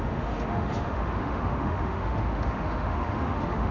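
Steady street traffic noise: a continuous low rumble and hiss of road traffic, with a couple of faint clicks in the first second.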